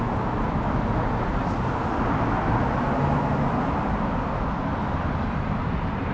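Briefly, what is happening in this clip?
City street traffic.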